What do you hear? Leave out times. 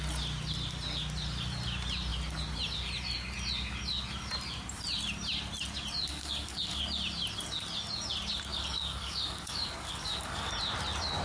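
Farmyard ambience: chickens clucking and a long run of rapid high chirps, with a few sharp clicks of dry wooden sticks being laid into a clay stove.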